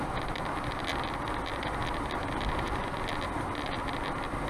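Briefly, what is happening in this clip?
Steady road and wind noise inside a car moving on a highway, picked up by a dashcam.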